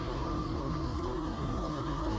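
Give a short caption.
Sport motorcycle engine run hard at high revs, heard from an onboard camera with wind rush. The engine pitch holds high.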